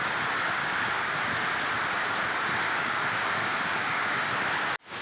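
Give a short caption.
Heavy hail pelting down in a dense, steady rush of noise.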